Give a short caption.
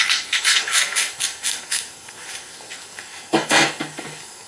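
Hand ratchet clicking in short runs, with metal tools and parts clinking, as bolts are undone on an LS V8's cast exhaust manifold.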